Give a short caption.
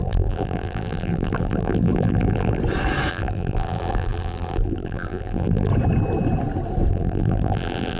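Scuba regulator breathing heard underwater.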